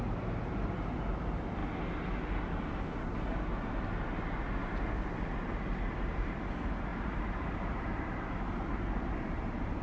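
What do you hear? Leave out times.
Steady low drone of a passing seagoing tug's diesel engines, with a constant rushing noise over it.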